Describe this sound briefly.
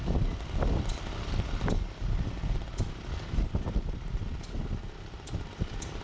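Model stationary engines running: a steady mechanical chugging with irregular low thumps and occasional sharp clicks.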